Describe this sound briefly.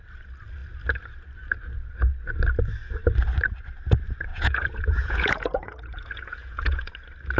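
Sea water slapping and sloshing against a camera held at the surface, with irregular sharp splashes as waves wash over it and a low rumble of moving water.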